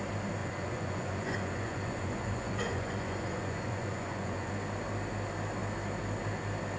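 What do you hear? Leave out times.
Steady hiss with a low electrical hum: the recording's room tone.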